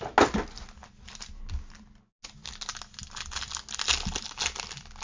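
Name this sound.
card pack wrapper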